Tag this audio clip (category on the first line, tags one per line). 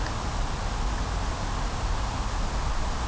Soundscapes > Nature
phenological-recording
nature
raspberry-pi
alice-holt-forest
natural-soundscape
field-recording
soundscape
meadow